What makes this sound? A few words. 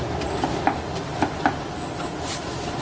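cleaver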